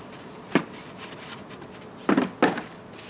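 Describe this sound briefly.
Soft-bristled hand brush scrubbing degreaser-foamed engine covers in four short swipes, the last two close together. It is agitating freshly sprayed aerosol degreaser on a greasy engine bay.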